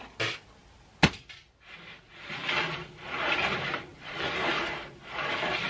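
A single sharp wooden knock about a second in, then four rough rubbing swells of weathered wooden boards being slid back and forth across each other and the saw table.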